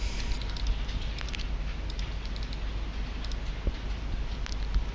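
A few faint clicks from a computer mouse and keyboard, scattered through, the clearest about one and a half seconds in and near the end.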